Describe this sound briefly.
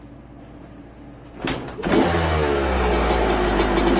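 Yamaha YZ125 125cc two-stroke single-cylinder engine being kick-started on its first fire-up with new reed petals.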